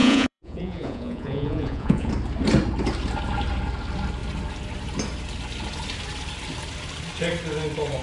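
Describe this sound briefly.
Small electric transfer pump running with a loud, steady hum while it pumps vinegar through a hose.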